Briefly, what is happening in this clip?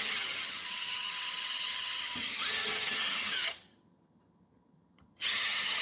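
Cordless drill driving number six pan-head screws through the plastic crate wall into the divider.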